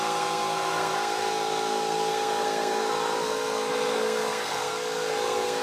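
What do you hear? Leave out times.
A motor running steadily, a drone of several steady tones.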